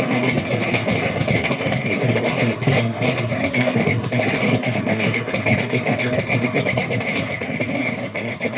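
Car engine running loudly and steadily with a rapid exhaust beat, fading over the last couple of seconds.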